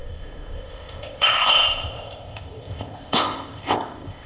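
A metal fork clinking and scraping against a stainless steel strainer while oiled boiled noodles are tossed: a few sharp clinks, the loudest about one and a half seconds in.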